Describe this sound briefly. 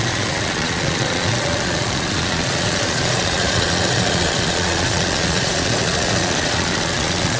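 Holden Commodore 3.6-litre V6 engine idling steadily, heard close up over the open engine bay.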